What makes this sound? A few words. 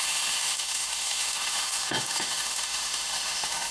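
microwave oven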